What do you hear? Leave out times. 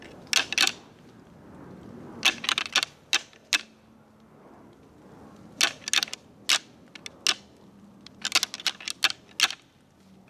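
Pair of rattling antlers clashed and ground together by hand: sharp clacks and clicks in irregular bursts of a few strikes at a time. This imitates two bucks sparring, a call used to draw in a buck during the rut.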